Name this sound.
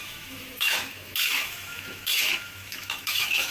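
ladle and wok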